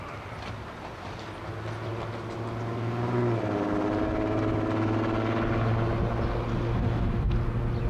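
A vehicle engine hum passing close by, dropping in pitch a little under three and a half seconds in as it goes past, then a louder steady low rumble.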